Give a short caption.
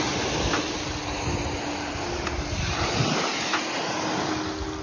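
Wind rumbling on the microphone over small lake waves washing up onto a sandy shore.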